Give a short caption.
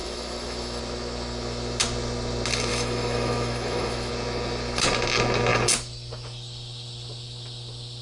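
TIG welding arc buzzing steadily while a nut is welded onto a broken exhaust stud in an aluminum cylinder head.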